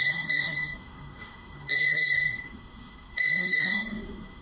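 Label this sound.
barcode scanner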